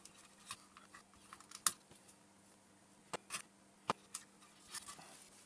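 Scattered light clicks and taps of small tools and parts being handled on a workbench, the sharpest about one and a half seconds in.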